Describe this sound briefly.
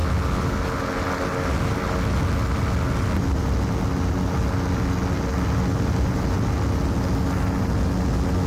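Ultralight aircraft engine and propeller running steadily at constant speed, with a steady rushing noise over the engine note.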